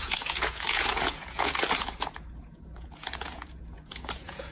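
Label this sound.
snack bag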